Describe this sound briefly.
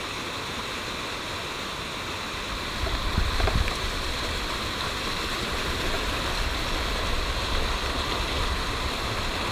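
Rushing forest stream cascading over rocks, a steady white-water hiss.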